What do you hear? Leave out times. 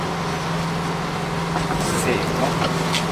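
Steady low hum under indistinct murmured voices.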